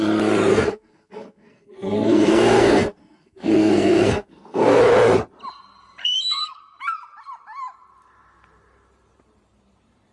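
Four loud, rough roars from a large animal, each about a second long. Then, about six seconds in, a bald eagle's high, chattering calls, quick rising and falling whistles that trail off.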